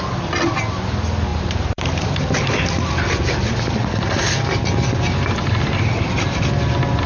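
Long kitchen knife slicing through a whole roast chicken's crisp skin and meat: a dense run of small crackles and scrapes starting about one and a half seconds in, after a single sharp click near the start.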